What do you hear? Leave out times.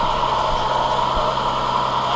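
A motor vehicle engine idling steadily with an even, unchanging hum.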